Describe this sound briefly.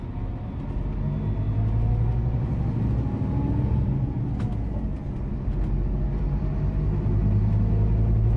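Scania Citywide diesel-electric hybrid bus, with a 9.3-litre DC09 engine, heard from inside the passenger cabin as it pulls away and accelerates.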